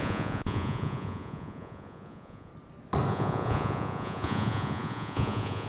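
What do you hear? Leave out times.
A basketball being dribbled on a sports-hall floor: repeated bouncing thuds that echo in the hall.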